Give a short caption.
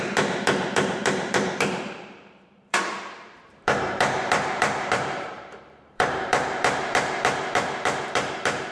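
Hammer driving a gasket scraper ground to a sharp edge, used as a chisel to cut the rusted outer sheet-steel panel off an HK Holden fender.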